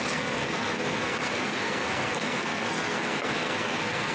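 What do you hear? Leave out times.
Irregular sharp knocks of knives chopping chicken on wooden chopping blocks, about seven in all, over a steady hiss.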